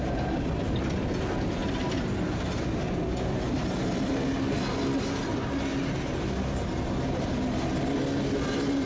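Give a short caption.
Empty CSX coal hopper cars rolling past at close range, their steel wheels rumbling and clattering steadily over the rail joints.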